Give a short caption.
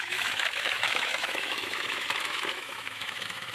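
Water running from a tap into a plastic soda bottle.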